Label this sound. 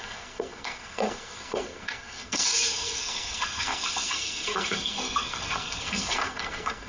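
running water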